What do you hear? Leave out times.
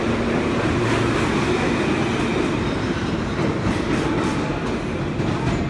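New York City subway train running through an underground station, a continuous loud rumble of wheels on rails with clicks over the rail joints. A high steady whine comes in and out over it.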